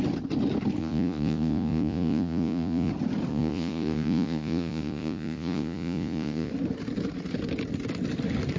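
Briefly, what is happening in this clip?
Steady rumble of a moving dog sled.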